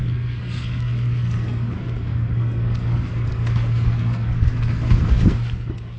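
A steady low engine hum, with faint scattered clicks in the second half and a louder low knock about five and a half seconds in.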